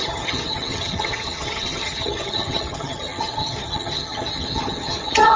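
Water-jar pump running water into a plastic bottle: a faint steady flow with a thin high whine throughout. About five seconds in, a louder run of quick pitched pulses starts, about five a second.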